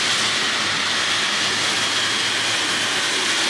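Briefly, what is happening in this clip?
Boeing 777 freighter's two GE90 turbofans running at taxi power as the jet taxis past: a steady high whine over a broad jet rush.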